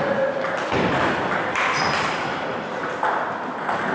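Table tennis ball clicking sharply about once a second, each click ringing on in the reverberant hall.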